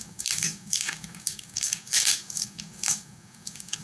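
A Toxic Waste candy wrapper crinkling and crackling in the hands as it is pulled and twisted to tear it open. It comes in several short rustles, the loudest a little past the middle.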